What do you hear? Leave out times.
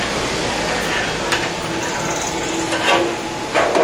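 A few sharp metal clanks and clicks over a steady hiss, from someone working at the gas burner under a pan-fried bun griddle with a long lighter.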